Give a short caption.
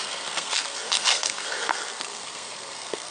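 Footsteps and scuffs on a concrete patio, a scatter of short irregular clicks, with light camera-handling knocks.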